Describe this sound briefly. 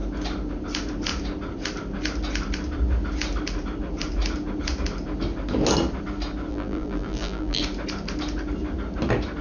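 An Airedale terrier breathing and snuffling close to the microphone, with a few louder sniffs, over a scatter of short sharp clicks throughout.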